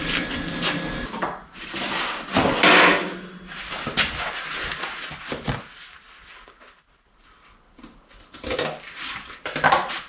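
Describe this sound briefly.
Sheet-steel fabrication in a workshop: sharp metal clanks and light taps and handling of steel pieces.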